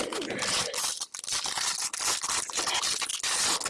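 Foil trading-card pack wrapper crinkling and tearing as it is ripped open by hand, loud and close, with a constant crackle.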